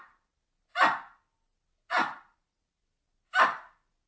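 Baboon barking: four short barks about a second apart.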